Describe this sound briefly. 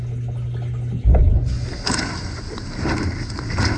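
Whirlpool dishwasher running its wash cycle, heard from inside the tub. A steady low hum comes first.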